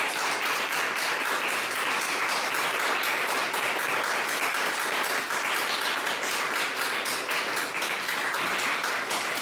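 Small audience applauding steadily, individual hand claps packed densely together.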